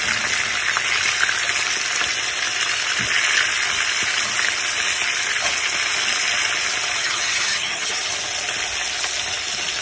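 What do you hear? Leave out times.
Cross-cut beef short ribs frying in hot oil in a frying pan: a steady, dense sizzle and crackle as the meat browns, with a few faint ticks.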